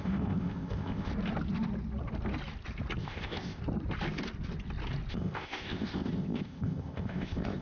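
Wind buffeting the microphone of a camera on a small sailing dinghy under way, with a dense low rumble and frequent irregular splashes of water slapping against the hull.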